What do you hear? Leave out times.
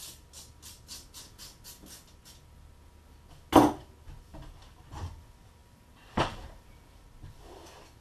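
Hand-tool work while refitting a dirt bike's carburetor: a quick run of about ten clicks.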